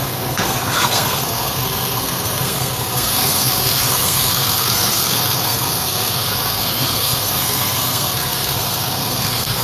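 Thin beef steak sizzling in a hot stainless steel skillet, with a brief scrape of a fork against the pan about half a second in. The sizzle grows louder about two and a half seconds in as the meat is moved.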